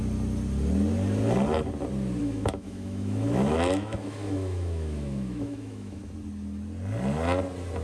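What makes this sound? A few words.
car exhaust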